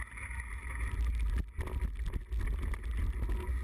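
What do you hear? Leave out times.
Wind rushing over the microphone of a camera riding along on a mountain bike descent, with a steady low rumble from tyres rolling over a muddy dirt trail. Frequent small knocks and rattles from the bike jolting over bumps.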